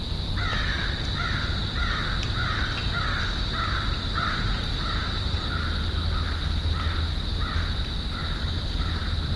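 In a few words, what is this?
crow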